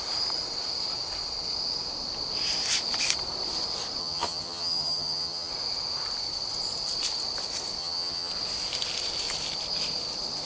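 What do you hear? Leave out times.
Insects trilling in one steady, high, unbroken drone.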